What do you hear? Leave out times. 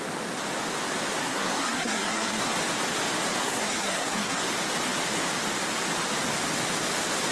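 A steady, even rushing noise with no distinct events, a continuous background bed of the surf or white-noise kind.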